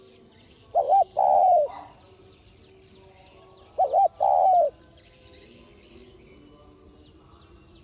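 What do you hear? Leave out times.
Spotted dove cooing in the quick 'thúc' style.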